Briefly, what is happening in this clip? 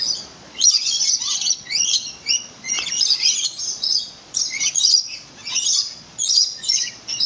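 Lorikeets giving short, shrill screeching calls one after another.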